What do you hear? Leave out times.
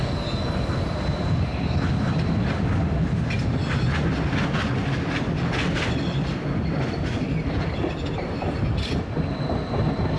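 An 11th-generation ISAP electric train pulling out of a station and picking up speed.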